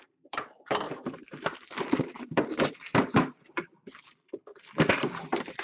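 Trading card packaging being handled and opened: a dense run of clicks, rustling and light knocks, pausing briefly a little past the middle before a second burst.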